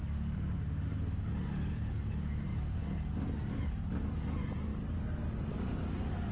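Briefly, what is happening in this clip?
ATV engine running steadily as the quad is ridden, heard from the rider's seat, its note shifting with the throttle.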